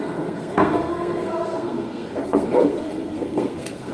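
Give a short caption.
A paintbrush scraping and clinking against a small ceramic bowl while white safeda (gouache) paste is mixed.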